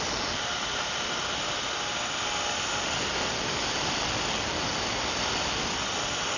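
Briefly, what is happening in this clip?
Belt grinder with a coarse-grit belt grinding the steel striking surface of a farrier's punch, a steady hiss, dressing down a cracked edge into a rounded radius.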